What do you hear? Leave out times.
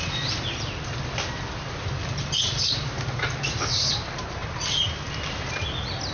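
Small birds chirping.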